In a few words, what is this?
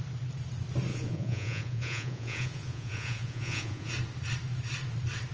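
safety razor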